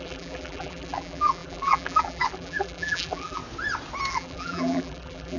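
Four-week-old Finnish Lapphund puppies whimpering: a run of short, high-pitched whines, several a second, each rising and falling in pitch, with a lower, longer whine about four and a half seconds in.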